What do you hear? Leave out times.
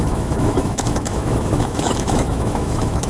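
A steady low rumble throughout, with scattered light clicks and rustles as a plastic reach-grabber pokes among trash bags and cardboard cracker boxes in a dumpster.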